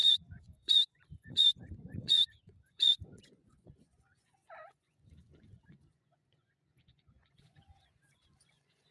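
Grey francolin calling: six loud, sharp, high-pitched notes evenly spaced about two-thirds of a second apart, then a single short falling call a couple of seconds later.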